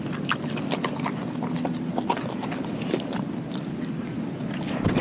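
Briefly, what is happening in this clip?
Doberman chewing a whole raw Cornish hen, with irregular sharp crunches as the bones crack.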